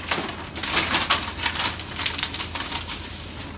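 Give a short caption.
Plastic bag rustling and crinkling in irregular shakes as catfish fillets are tossed in cornmeal inside it to coat them.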